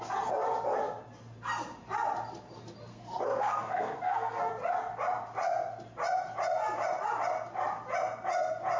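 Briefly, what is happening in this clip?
Shelter dogs in their kennels barking, bark after bark with only brief pauses, over a low steady hum.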